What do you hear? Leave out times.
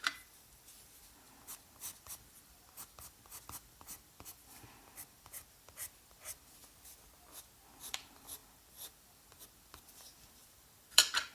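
Caran d'Ache watercolor pencil scratching across sketchbook paper in many short colouring strokes.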